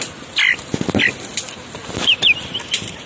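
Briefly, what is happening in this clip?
Young chickens peeping.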